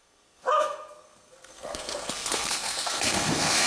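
A Newfoundland dog barks once, then splashes through the water and leaps into the river, with heavy splashing from about three seconds in.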